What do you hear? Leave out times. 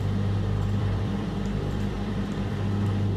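Steady low electrical hum, with a few faint small clicks from a waist trainer's hook-and-eye fasteners being undone.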